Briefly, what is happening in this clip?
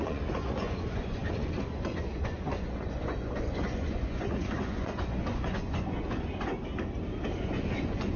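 Old steel passenger coaches and a caboose rolling slowly past close by, their wheels clicking and knocking steadily over the rail joints.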